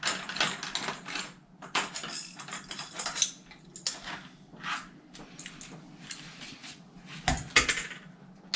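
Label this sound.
screwdriver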